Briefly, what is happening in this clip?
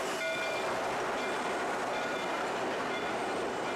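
Railroad coaches of a steam-hauled train rolling across a wooden trestle, their wheels clicking over the rail joints.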